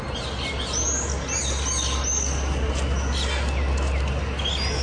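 Small birds chirping, short high calls in a flurry about a second in and again near the end, over a steady low rumble.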